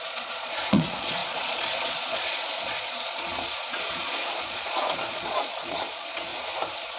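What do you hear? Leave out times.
Tomato-and-spice masala sizzling steadily in a steel kadai just after a little water is poured in, with a spatula stirring and scraping against the pan.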